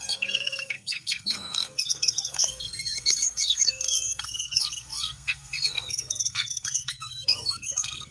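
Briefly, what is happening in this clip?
Caged jongkangan songbird singing: a fast, varied, almost unbroken stream of high chirps and warbling notes.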